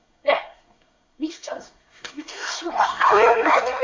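A person's raised, distressed voice: two short sharp cries in the first two seconds, then a long, loud wailing cry building from about two seconds in.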